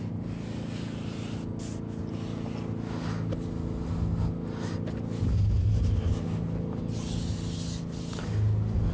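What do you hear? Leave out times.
A flexible pond liner rubbed and pressed by hand against a waterfall filter's faceplate.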